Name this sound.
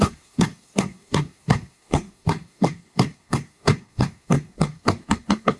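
hammer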